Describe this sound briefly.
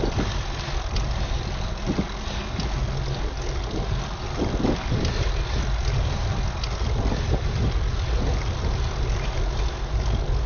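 Wind rumbling on the microphone of a moving bicycle.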